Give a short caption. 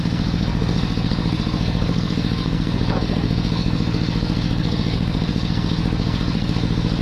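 Stationary engine running steadily, belt-driving a homemade table circular saw whose blade spins free with no wood in the cut.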